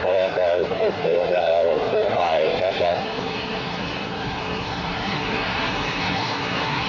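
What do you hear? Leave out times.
Twin-engine jet airliner (Boeing 757) engines running steadily with a faint whine as it comes in on approach and lands.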